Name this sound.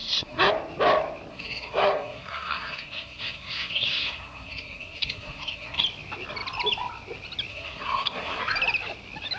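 birds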